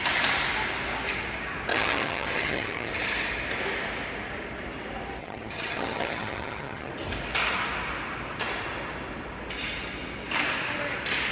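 Ice hockey play on a rink: skates scraping across the ice, with irregular knocks and thuds from sticks, puck and boards.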